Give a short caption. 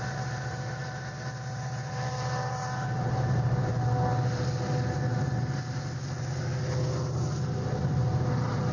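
Union Pacific diesel-electric freight locomotives approach and pass beneath, their engines running with a steady low rumble.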